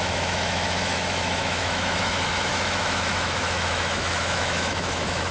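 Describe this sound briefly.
Heavy-haul tractor unit's diesel engine pulling a heavy steel-tank load up a steep grade: a steady low drone at constant pitch.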